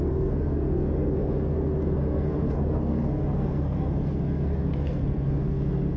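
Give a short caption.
Motorcycle engine idling steadily at standstill.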